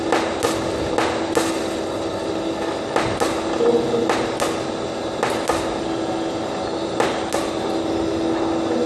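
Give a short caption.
TIG (gas tungsten arc) welding arc running with a hand-fed filler rod.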